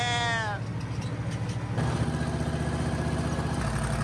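Monster truck's engine running steadily as the truck drives, with a man's short drawn-out "oh" at the start; the engine gets louder about two seconds in.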